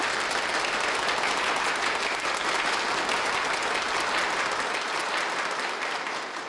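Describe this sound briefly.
A large audience applauding, starting all at once and holding steady.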